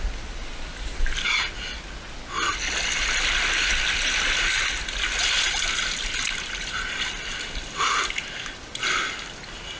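Hard breathing of an obstacle-race runner in short, gasping bursts, over rustling and scuffing as he scrambles through an obstacle with the camera on his body; the scuffing is densest in the middle.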